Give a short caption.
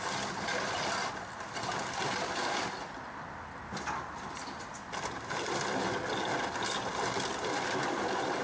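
A cat eating wet food from a plastic tray.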